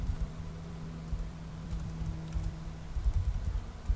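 Typing on a computer keyboard: a run of light key clicks over a low steady hum.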